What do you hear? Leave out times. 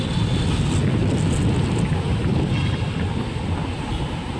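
Vehicle engine running while driving through traffic, its pitch rising and falling with speed, under heavy wind rumble on the microphone. A few short high-pitched tones come through.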